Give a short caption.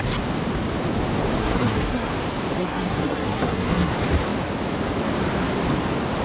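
Loud, steady rush of class IV creek whitewater heard from a kayak running the rapid.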